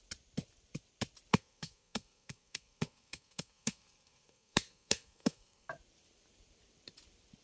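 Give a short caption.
Machete chopping into wooden sticks.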